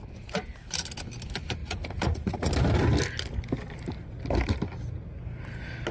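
Sharp clicks and rattles of a hard plastic DeWalt power-tool case being latched shut and handled, with a heavier thud about two and a half seconds in and another near four and a half seconds in as the loaded case is set down.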